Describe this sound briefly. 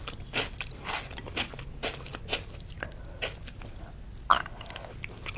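Close-miked chewing of soy-sauce-marinated salmon sashimi and onion: wet, crunching mouth sounds in a quick, irregular series.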